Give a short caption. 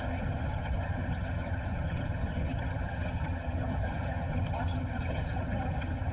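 Outdoor town-centre street ambience recorded while walking: a steady low rumble with faint voices of passers-by and occasional small clicks.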